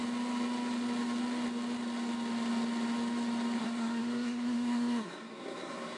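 Vitamix blender running with a Wildside container, churning a thick mix of frozen fruit and orange juice, with a steady high motor hum over the noise of the blades in the jar. About five seconds in, the pitch drops and it gets quieter as the motor slows.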